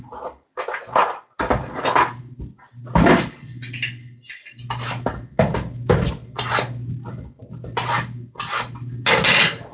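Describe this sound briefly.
Cardboard trading-card hobby boxes being handled on a counter: irregular taps, knocks and thuds as they are set down, turned and opened.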